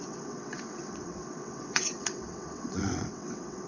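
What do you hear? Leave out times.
Light, scattered clicks and ticks of small plastic toy parts being handled and fitted together by hand, over a steady low background hum.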